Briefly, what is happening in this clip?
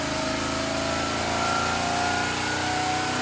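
Rover 3.5-litre V8, a standard rebuild, running on an engine dyno.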